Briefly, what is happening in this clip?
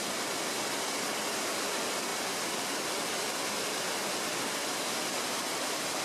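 Omanawa Falls, a waterfall plunging into its pool: a steady rush of falling water.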